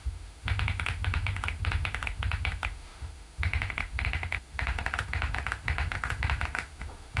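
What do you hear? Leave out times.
Keys of an Aula F75 mechanical keyboard being pressed.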